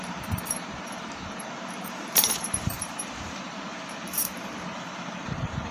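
Steady background noise with a few soft knocks and a couple of brief sharp clicks, like small objects being handled.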